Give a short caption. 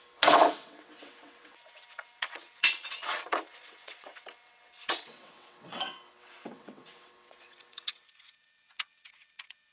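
Irregular clanks, knocks and clinks of heavy iron post-vise parts and wrenches handled on a wooden workbench as the old blacksmith's vise is taken apart for cleaning.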